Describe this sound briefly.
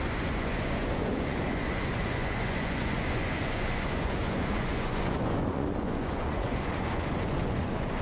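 Steady freefall wind rushing over a skydiving camera's microphone, a loud, even noise.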